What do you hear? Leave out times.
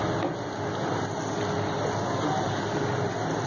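Wooden spoon stirring a thick, simmering spinach and chicken curry in a non-stick pan: wet stirring and bubbling over a steady hiss.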